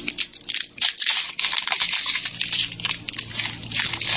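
Magic: The Gathering Return to Ravnica booster pack's shiny foil wrapper being torn open and crinkled as the cards are pulled out: a rapid, irregular run of sharp crackles.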